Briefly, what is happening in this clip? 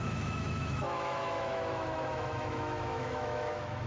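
Diesel freight locomotive's air horn sounding several long blasts.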